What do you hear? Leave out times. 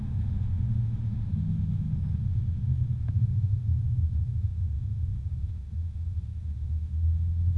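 Steady low rumble of a car driving on a paved road, heard from inside the cabin, with a few faint ticks.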